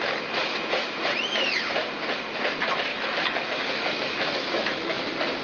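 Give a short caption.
Automatic disposable-cup counting and packing line running: a steady, dense mechanical clatter of rapid ticks.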